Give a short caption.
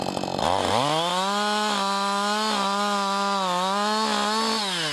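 Two-stroke Husqvarna 560 XP G chainsaw idling while a felled spruce cracks and crashes down.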